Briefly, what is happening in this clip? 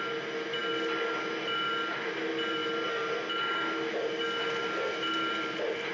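O-gauge model freight train running on the layout: a model steam locomotive and its cars rolling on track, with a steady sound full of tones and a regular pulse.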